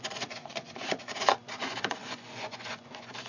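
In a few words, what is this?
power tools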